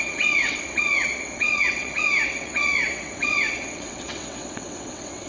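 A bird calling a quick series of down-slurred notes, about two a second, stopping about three and a half seconds in. Behind it, a steady high insect drone.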